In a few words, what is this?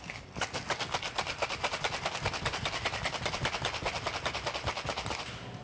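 cocktail shaker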